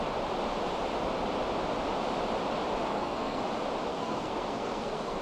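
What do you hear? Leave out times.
Pacific surf on a sandy beach as a steady, continuous wash, with wind buffeting the microphone.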